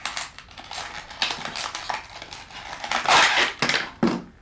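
Crinkling and rustling of blind-box packaging as it is opened: cardboard, crumpled tissue paper and a thin plastic insert handled in irregular scrunches, the loudest crumpling about three seconds in.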